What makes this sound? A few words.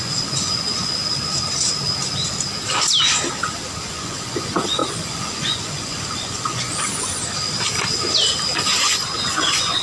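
bird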